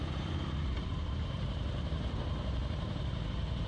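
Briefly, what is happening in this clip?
Harley-Davidson motorcycle's V-twin engine running steadily, a low, even engine sound that holds its level throughout.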